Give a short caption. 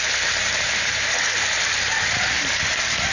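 Steady hiss of curry simmering in a metal kadai over a wood fire, with a few sharp clicks of a metal spatula against the pan.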